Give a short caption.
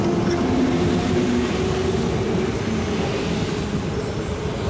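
Sanyo Electric Railway 3000 series electric trains running at a station.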